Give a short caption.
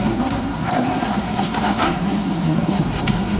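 Backhoe loader's diesel engine running steadily under load while the backhoe arm digs soil, with sharp clanks and knocks from the bucket and arm.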